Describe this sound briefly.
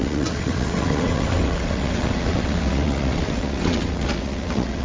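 Off-road vehicle's engine running as it drives over a rough, rutted dirt track, with frequent knocks and rattles from the bumps.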